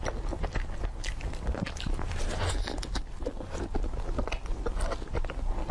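Chewing a soft chilled cream bun with blueberry filling: a stream of irregular wet mouth clicks and smacks.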